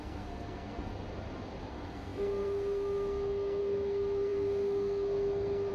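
Mexico City Metro train moving slowly along the platform with a low steady rumble. About two seconds in, a loud steady tone of one pitch starts and holds for about four seconds.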